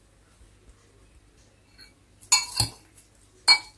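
Two metal forks clinking against a glass pot while tossing spaghetti. Nothing for the first two seconds or so, then two clinks close together and a third near the end.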